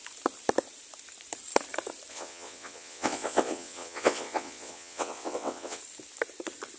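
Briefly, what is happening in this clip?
Irregular rustling and crackling of dry nest material, many small uneven clicks, as the birds shift about in the nest.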